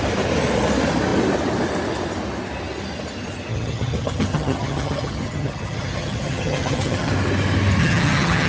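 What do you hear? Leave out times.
Loaded tank cars of a freight train roll past close by, with a heavy rolling rumble and wheels clacking over rail joints.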